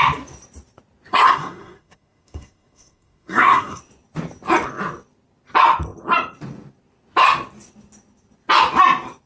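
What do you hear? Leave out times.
Pomchi (Pomeranian–Chihuahua cross) puppy barking in play.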